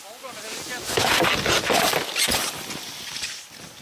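A snowboard scraping and knocking against snow and a tree, with several sharp scrapes and knocks in the middle seconds and voices mixed in.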